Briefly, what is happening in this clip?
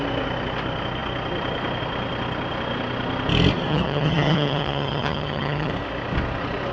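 Heavy diesel truck engines running: a loaded Volvo truck pulls away past the camera.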